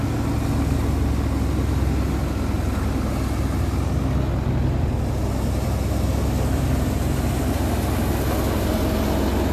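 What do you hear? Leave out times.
Belarus tractor's diesel engine running steadily under load, belt-driving a thresher whose spinning drum and blower run along with it in one continuous mechanical drone.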